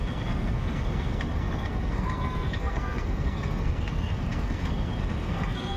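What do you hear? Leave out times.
Congested city traffic at a crawl: engines of trucks, motorcycles and auto-rickshaws running with a steady low rumble.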